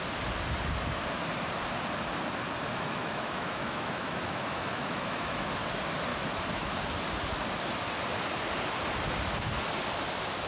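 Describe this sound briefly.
Steady rush of a mountain river running white over rocks and rapids. A few brief low rumbles come through.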